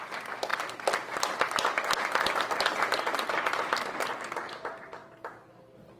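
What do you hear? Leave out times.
Theatre audience applauding.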